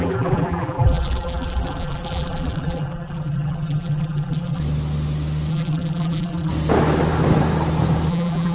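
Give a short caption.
Heavy rain pouring in a thunderstorm, a steady hiss over a low drone.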